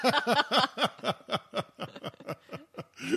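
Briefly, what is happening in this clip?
People laughing.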